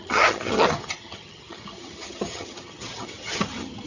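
Zipper on a padded fabric laptop sleeve being pulled open, loudest in a quick zip about half a second in. It is followed by quieter rustling and a couple of soft knocks as the laptop is handled out of the sleeve.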